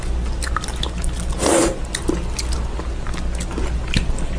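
Close-miked small clicks and crinkles as broth is poured from a paper pouch into a stainless-steel bowl of sauce-coated spicy noodles and the noodles are worked with chopsticks, with one louder, noisy burst about two seconds in.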